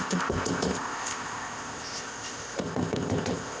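Knuckles rapping on a hard surface in two rounds of about six quick knocks each, a couple of seconds apart, acting out a knock on a house door.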